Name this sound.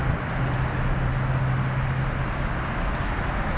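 outdoor ambience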